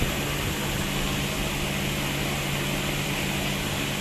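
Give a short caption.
Steady mechanical hum of a running fan-like machine, with a few brief knocks and handling noises.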